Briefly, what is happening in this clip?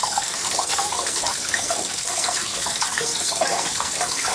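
Small statue fountain: a stream of water splashing steadily into a garden lily pond.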